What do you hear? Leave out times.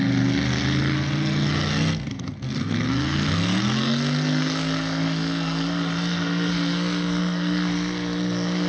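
Mini pulling tractor engine screaming at full throttle under load as it drags the sled.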